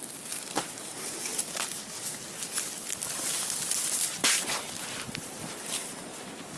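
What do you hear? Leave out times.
A heifer grazing, tearing off mouthfuls of grass.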